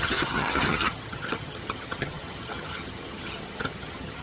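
Pages of a thick album photobook being turned by hand: a paper rustle for about a second, then a single sharp tap about one and a half seconds in, followed by faint handling ticks.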